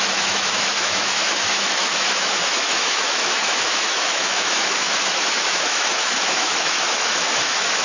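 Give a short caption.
Waterfall water splashing down onto rocks: a steady, even rushing hiss.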